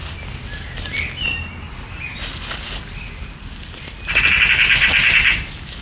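Birdsong: a rapid trill lasting about a second, starting about four seconds in, with a few faint short chirps before it, over a low steady rumble.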